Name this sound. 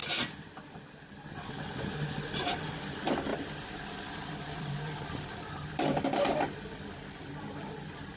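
ladle and pan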